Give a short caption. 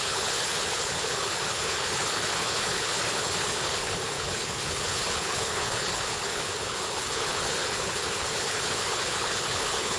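Steady wash of small surf breaking on a sandy beach, mixed with wind noise on the microphone, unchanging throughout.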